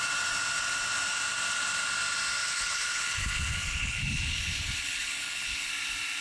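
Cooling fans of the aftermarket Diginow supercharger units on a Zero DSR electric motorcycle, running steadily with an even hiss and a high whine while the bike charges. A few low bumps come in about three and a half seconds in.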